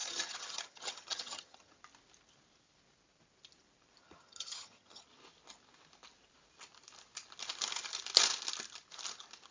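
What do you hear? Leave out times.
Paper towel roll being handled.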